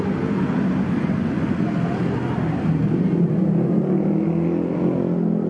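Road traffic: steady, loud engine noise of motor vehicles running close by.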